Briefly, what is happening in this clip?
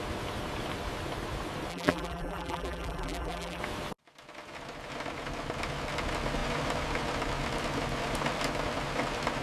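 Steady rain ambience: rain falling on windows as an even, continuous wash.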